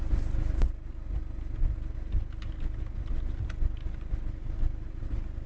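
A steady low rumble of background noise with a faint hum. Over it come a few scattered faint clicks, the clearest about half a second in, consistent with a name being typed on a computer keyboard.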